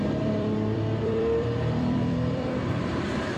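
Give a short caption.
Ferrari 250 GT SWB's 3-litre Colombo V12 running and revving as the car is driven, its pitch rising and falling with the revs. It is heard from a film played over the loudspeakers of a large hall.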